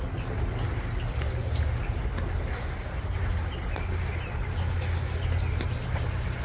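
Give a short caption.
A steady chorus of insects chirping in the background, as a high, unbroken shrill, over a continuous low rumble.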